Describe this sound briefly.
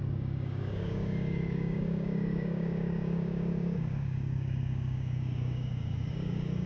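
Motorcycle engine running while riding at speed.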